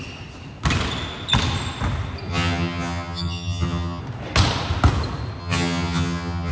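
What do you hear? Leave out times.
Volleyballs being struck in passes and sets and bouncing on a hardwood gym floor, a rapid irregular run of sharp slaps that echo through the hall. Short sneaker squeaks on the wood are mixed in.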